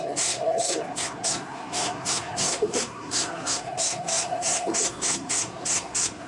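Aerosol can of matte black spray paint sprayed in short, quick bursts, a hiss about three times a second.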